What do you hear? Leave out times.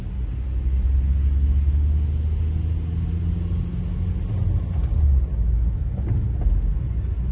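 Low rumble of a car driving along a city street, heard from inside the cabin.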